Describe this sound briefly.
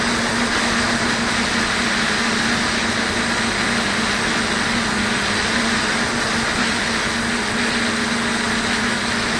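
Multirotor drone (DJI F450 quadcopter) in flight, its brushless motors and propellers humming steadily over a rush of noise.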